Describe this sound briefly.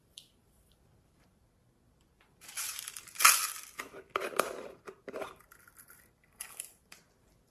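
Small plastic cosmetic-style containers being handled: two short knocks early on as things are set down.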